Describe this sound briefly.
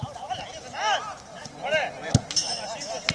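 Footballers calling and shouting across the pitch in drawn-out calls, with a few sharp thuds of the ball being kicked.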